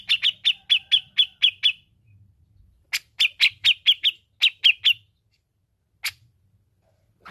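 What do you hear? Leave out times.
Cucak jenggot (grey-cheeked bulbul) calling in rapid strings of sharp, chattering notes. It calls in several bursts with short pauses.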